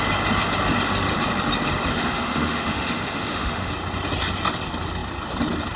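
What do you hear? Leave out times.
Kubota tractor's diesel engine running steadily as it pulls a round baler through rice straw.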